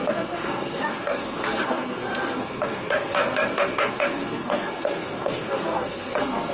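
Cleaver chopping green chillies directly in a steel wok, the blade striking the metal with a ringing clack in quick runs of about five a second, with pauses between runs. A steady sizzling hiss sits beneath the chopping.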